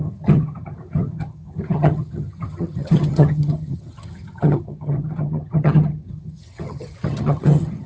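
Irregular knocks and thuds of doors and cupboard doors being handled, opened and shut in a small boat cabin, the loudest near the end.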